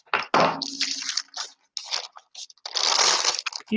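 Thin paper sheet crinkling and rustling as it is lifted and handled, in several irregular bursts with a sharp crackle about half a second in; the longest burst comes near the end.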